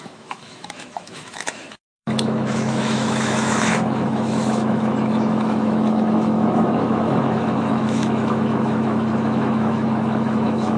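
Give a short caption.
A golden retriever crunching raw broccoli: a run of sharp, crisp clicks.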